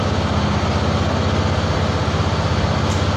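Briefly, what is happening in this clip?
EZ Boardwalk 40 band sawmill's engine running at a steady speed, its pitch and level unchanging.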